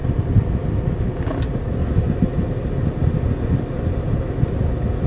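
Steady low rumble inside a car cabin, with one faint tick about one and a half seconds in.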